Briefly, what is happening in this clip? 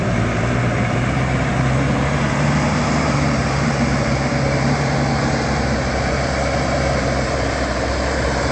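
ACE AX-124 backhoe loader's diesel engine running under load.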